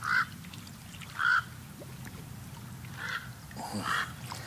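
Waterfowl calling on a lake: four short calls, spread about a second apart, over a low steady background.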